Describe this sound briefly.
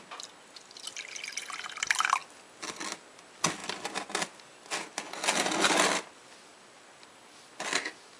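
Coffee poured from a small electric percolator into a ceramic mug.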